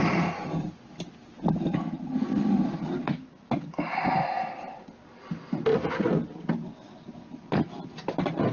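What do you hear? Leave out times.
Camera handling noise: scattered clicks and knocks.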